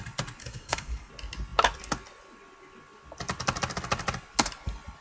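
Computer keyboard typing in short bursts of keystrokes, with pauses between the bursts.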